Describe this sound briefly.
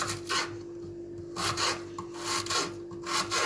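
Kitchen knife cutting a peeled onion on a wooden cutting board: a series of short slicing and scraping strokes against the wood.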